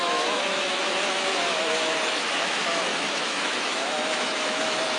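Heavy rain and strong wind of a rain- and hailstorm, a steady dense roar. Voices rise over it in the first couple of seconds and again near the end.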